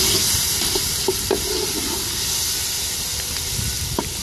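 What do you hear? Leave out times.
Vegetables sizzling as they fry in oil in an aluminium pot, with a metal spoon stirring and clicking against the pot.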